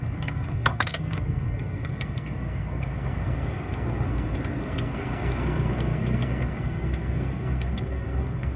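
A few light metallic clinks with a short high ring, bunched together about half a second in, from small metal parts being handled. A steady low hum runs underneath.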